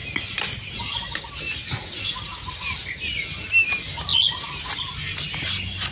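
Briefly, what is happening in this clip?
Birds chirping in short scattered calls, with a few sharp clicks.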